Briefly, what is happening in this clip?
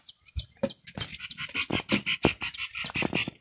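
Footsteps in flip-flops on a dirt path, with rustling and crackling from grass and maize leaves brushing past, in short irregular clicks and scrapes.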